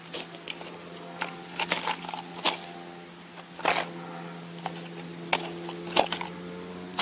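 Thin cut plastic bottles crinkling and clicking as they are handled and set down on leaf litter: a scattered string of sharp cracks, the loudest near the end.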